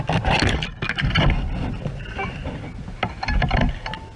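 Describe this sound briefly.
Irregular clicks, knocks and rattles of rod and reel being worked against a kayak while fighting a fish.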